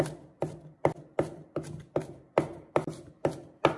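Chinese cleaver mincing garlic cloves on a wooden cutting board, steady chopping strokes at about two and a half a second.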